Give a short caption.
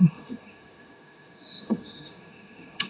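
Irregular knocks and thumps against a boat's deck and hull as a netted smallmouth bass and the landing net are brought aboard.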